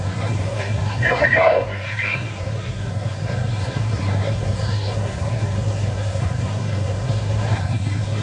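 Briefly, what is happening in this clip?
Two drag race cars' engines idling at the starting line, a steady low rumble.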